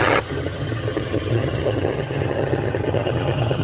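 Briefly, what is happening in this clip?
Fidget spinners spinning, a steady mechanical whir of the bearings.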